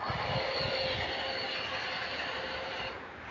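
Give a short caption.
Small electric gear motors of a wheeled obstacle-avoider robot car whining steadily as it drives.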